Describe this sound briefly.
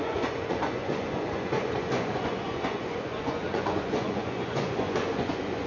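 Indian Railways express passenger coaches passing at speed: a steady wheel-on-rail rumble with rapid clickety-clack of the wheels over the rail joints.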